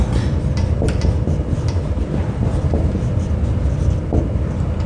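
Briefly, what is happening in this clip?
Dry-erase marker writing on a whiteboard: a few faint, short squeaks and taps of the felt tip, over a steady low room hum.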